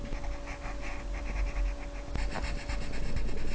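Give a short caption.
Coloured pencils scratching across paper in quick back-and-forth shading strokes as areas of a drawing are coloured in.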